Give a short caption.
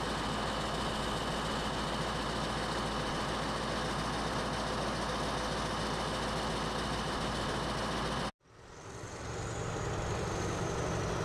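Scania R 500 truck's V8 diesel, with an open straight-pipe exhaust, idling steadily.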